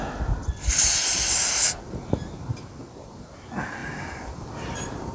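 Aerosol can of brake cleaner sprayed onto a rag: one loud hissing burst lasting about a second, starting about a second in.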